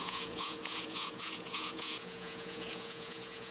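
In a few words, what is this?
sandpaper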